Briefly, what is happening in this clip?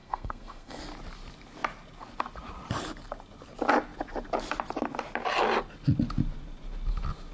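Samoyed panting as it noses a plastic dog puzzle toy.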